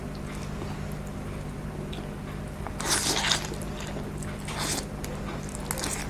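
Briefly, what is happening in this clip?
Close-up eating of instant noodles.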